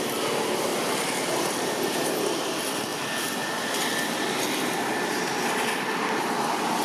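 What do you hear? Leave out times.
Steady rushing ambient noise with no clear single source.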